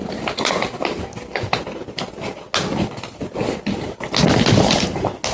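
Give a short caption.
Sheet of paper being handled and folded into a paper airplane.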